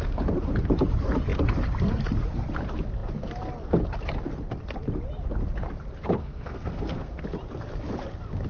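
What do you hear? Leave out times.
Wind buffeting the microphone over small waves lapping and slapping against a small boat's hull, with a few sharp knocks scattered through.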